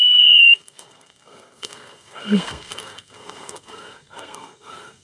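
A loud, shrill, high-pitched tone holds steady for just under a second and cuts off suddenly. Then footsteps crunch through dry leaf litter at a walking pace, about two a second.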